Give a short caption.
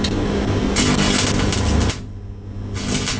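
Arc welding on a steel rod frame.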